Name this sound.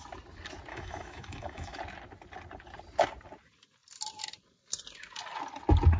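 chewing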